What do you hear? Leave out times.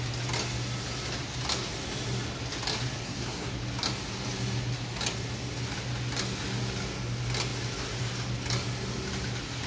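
Computerized flat knitting machines running.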